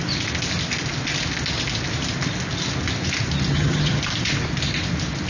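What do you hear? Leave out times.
Steady rain falling, a dense patter of drops and dripping water. A few short bird chirps sound now and then over the rain.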